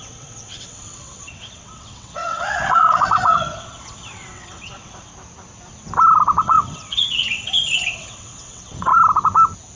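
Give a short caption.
Zebra dove (perkutut) cooing.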